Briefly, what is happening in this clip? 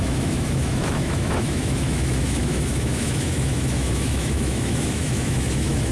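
Passenger ferry underway at cruising speed: a loud, steady low engine drone mixed with the rush of wind and water.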